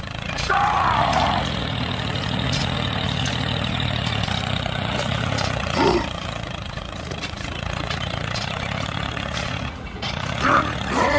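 Small tractor engine running steadily under load, with a brief dip near the end. Short voice-like calls are heard over it about half a second in, around the middle and near the end.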